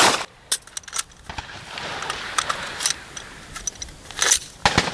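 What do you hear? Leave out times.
Handgun shots on an outdoor firing range.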